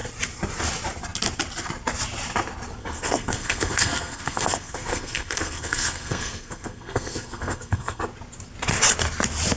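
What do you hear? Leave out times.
Paper pocket timetables being handled and fanned through by hand: faint paper rustles and light taps.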